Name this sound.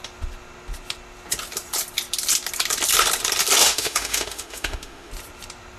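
card pack wrapper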